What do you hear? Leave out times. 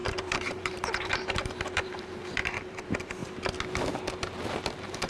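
Hand ratchet clicking in short runs, with taps of metal tools, as bolts of a motorcycle engine protection bar are run in by hand.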